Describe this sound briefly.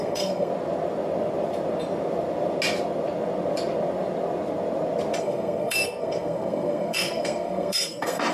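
Hand hammer striking a hot 1-inch steel bar while forging a 1/2-inch tenon.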